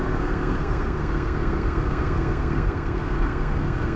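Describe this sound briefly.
AJP PR7's single-cylinder engine running steadily as the motorcycle is ridden at speed on hard-packed dirt, with wind noise over it.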